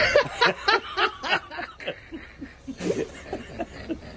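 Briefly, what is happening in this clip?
Laughter.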